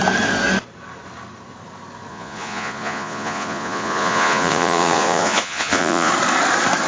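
Skateboard wheels rolling on asphalt, growing louder as the board approaches. About five and a half seconds in come the sharp pop of an ollie and the clack of the landing, and the rolling carries on. It opens with about a second of a different steady noise with a high tone, which cuts off suddenly.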